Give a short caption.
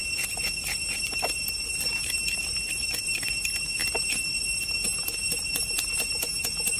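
Steady high-pitched drone of forest insects.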